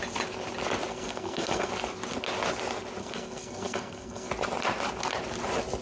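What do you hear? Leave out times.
A hand rummaging inside a nylon tactical backpack.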